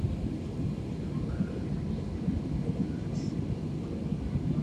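Jet airliner in flight heard from inside the cabin: a steady low rush of engine and airflow noise.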